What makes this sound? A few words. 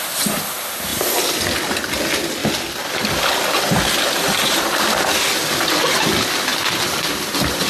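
cardboard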